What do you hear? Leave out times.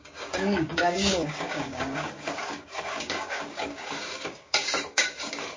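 Steel ladle stirring a thick masala gravy in an aluminium pressure cooker, scraping continuously against the pot's bottom and sides.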